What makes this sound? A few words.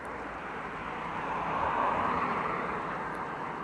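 car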